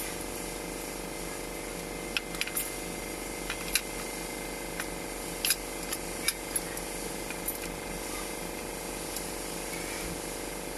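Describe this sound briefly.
Scattered sharp clicks and clinks of hand tools on a diesel fuel injection pump's fittings, over a steady background hum.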